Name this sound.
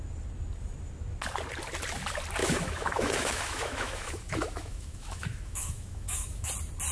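water splash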